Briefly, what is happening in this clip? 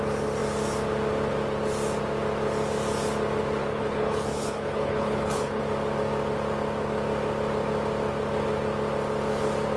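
Truck-mounted crane's engine running steadily at a constant raised speed while it lifts a section of pine trunk. A few faint ticks sound over it.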